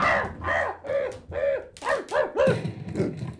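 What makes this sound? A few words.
human voice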